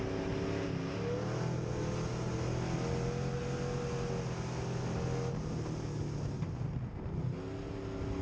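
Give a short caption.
A Bomber-class dirt-track race car's engine heard from inside the cockpit. It revs up under throttle and falls back off several times in a repeating rise and drop of pitch, as it accelerates and lifts around the track.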